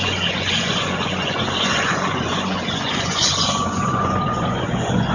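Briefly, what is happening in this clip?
Rescue helicopter running on the ground before takeoff: turbine whine with the rhythmic beat of the main rotor.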